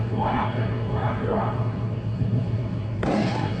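A pitched baseball smacks into a catcher's mitt about three seconds in: one sharp, loud pop with a short ring-out. Before it a man speaks briefly, over a steady low hum.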